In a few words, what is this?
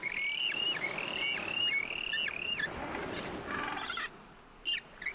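seabird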